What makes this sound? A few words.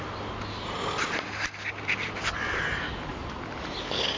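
bird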